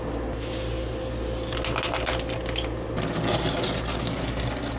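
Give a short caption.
Kitchen handling sounds: plastic packaging crinkling and tearing.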